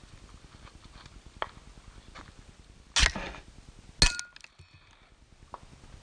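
A thick steel target plate being handled and dropped: a rough knock about three seconds in, then a sharp metallic clank with a brief ring about a second later as the plate lands flat on the ground.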